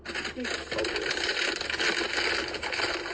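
A paper fast-food bag rustling and crinkling as it is handled, starting under half a second in and carrying on steadily with many small crackles.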